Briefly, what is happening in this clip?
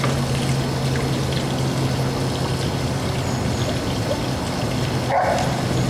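Steady trickle of water from a small garden pond's water feature.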